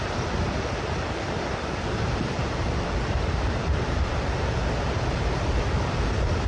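Steady rushing roar of floodwater pouring over and around a concrete dam spillway, with wind buffeting the microphone.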